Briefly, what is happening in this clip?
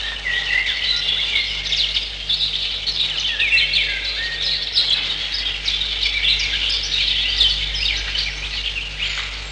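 A dense chorus of small birds chirping and twittering continuously over a steady background hiss.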